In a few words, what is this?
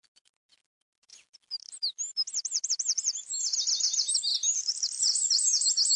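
bird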